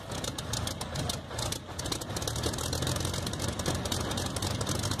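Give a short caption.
Rolls-Royce Griffon Mk 58 V12 aero engine, 36.7 litre, running on a test trailer with its propeller turning.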